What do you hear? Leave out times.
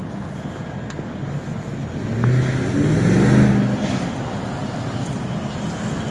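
Road traffic: motor vehicle engines running and passing.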